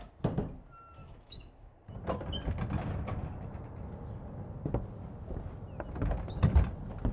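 A wooden front door being opened, with a sharp latch click about half a second in, then a loud thump near the end as a door shuts.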